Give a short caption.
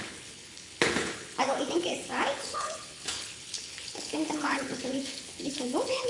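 Buckwheat-and-chicken balls frying and sizzling in oil in a nonstick pan as the pan is shaken and tossed to turn them, the balls rolling and scraping in it.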